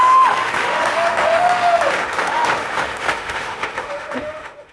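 Audience applauding and cheering, with a few long drawn-out whoops, fading out near the end.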